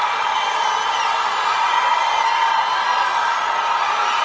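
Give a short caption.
Large concert crowd cheering and chanting steadily, with scattered whoops rising out of the din.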